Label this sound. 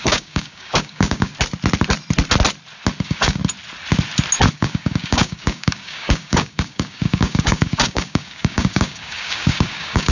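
rifle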